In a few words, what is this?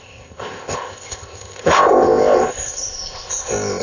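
dog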